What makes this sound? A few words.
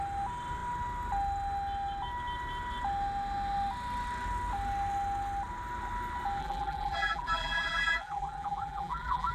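siren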